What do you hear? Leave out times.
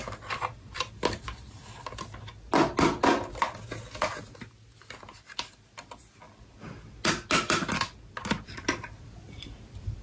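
Hard plastic toy sink being handled.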